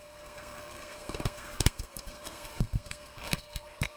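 Irregular light knocks and clicks of metal parts as a dirt bike's rear axle is worked out and the wheel is shifted free in the swingarm.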